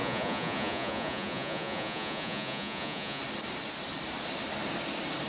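A steam-hauled train on the move, heard from an open carriage window as it passes a line of freight hopper wagons on the adjacent track: a loud, steady rushing noise.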